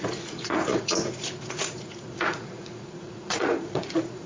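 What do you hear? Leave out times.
Irregular knocks and clicks of a French billhook's steel blade against a plastic cutting board and a plate as a chicken is cut up and handled.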